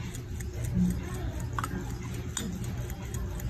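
Ingersoll Radiolite pocket watch ticking faintly with a quick, even beat. One sharp click about two and a half seconds in.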